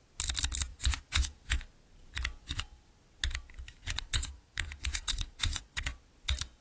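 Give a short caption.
Typing on a Cherry MX mechanical keyboard.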